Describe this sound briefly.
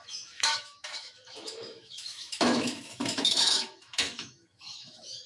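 Metal wok and kitchen utensils clanking as the wok is handled.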